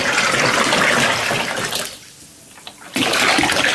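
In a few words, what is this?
pouring liquid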